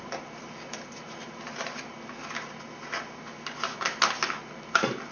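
MRE retort pouch crinkling and rustling as the veggie burger patty in barbecue sauce is squeezed out onto a plastic tray, with light clicks and taps that grow busier toward the end. About five seconds in there is a short falling squeak.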